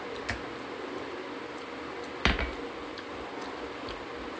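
Hand eating: fingers scooping curry and mixing rice on a metal plate, with one sharp clink of dishes about two and a half seconds in and a lighter click about half a second in, over a steady hiss.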